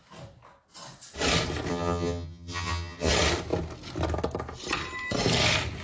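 Gritty scraping and crunching of broken brick and tile rubble, in several long strokes that start about a second in.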